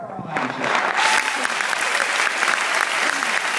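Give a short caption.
Theatre audience applauding.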